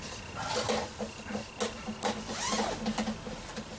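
Wire clothes hangers clacking and scraping on a closet rod as hung clothes are pushed aside, with a few sharp clicks, over a faint steady hum.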